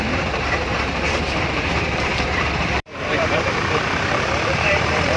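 Indistinct background voices over a steady low rumble and general outdoor noise. The sound cuts out for an instant about two and a half seconds in.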